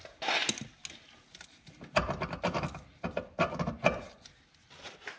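A brief scrape just before half a second in, then a run of irregular clicks and knocks as a gloved hand works the plastic brake fluid reservoir on top of the master cylinder.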